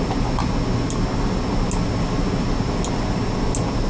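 Computer mouse button clicking about five times at uneven intervals, as tables are dragged about a diagram on screen, over steady low background noise.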